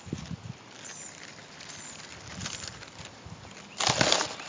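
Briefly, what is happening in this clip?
Small plastic bag of diatomaceous earth rustling as powder is shaken out of it, in two short bursts.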